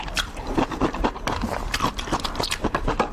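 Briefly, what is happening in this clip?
Close-miked eating of instant noodles in broth: repeated wet slurps as noodles are drawn in, with chewing and many small wet mouth clicks between them.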